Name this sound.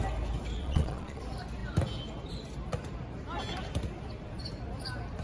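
dodgeball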